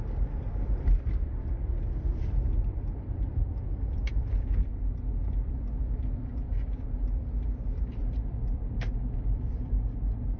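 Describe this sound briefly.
Road noise inside the cabin of a Mitsubishi Pajero running on Goodyear Wrangler AT/SA+ 265/70R16 all-terrain tyres, heard as a steady low rumble of tyres on asphalt under the 3.5 V6 engine; the owner calls it very quiet.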